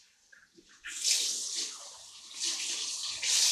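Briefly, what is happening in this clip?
Kitchen sink tap running with water splashing over hands being washed.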